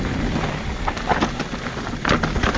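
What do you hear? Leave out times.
Mountain bike running down a dirt singletrack, with wind buffeting the microphone over the rumble of tyres on the trail.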